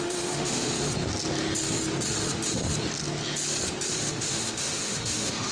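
Electric chainsaw-chain sharpener grinding a saw chain's cutters: a steady motor hum under a hissing grind of the abrasive wheel on steel, which comes and goes in short spells as the wheel is lowered onto the teeth.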